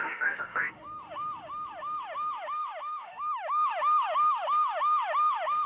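Emergency vehicle siren in a fast yelp, swooping down and up about four times a second. It follows a short jumble of noise in the first second.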